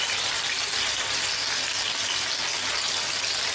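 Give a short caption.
Masala-marinated fish pieces shallow-frying in hot oil in a pan: a steady, crackling sizzle.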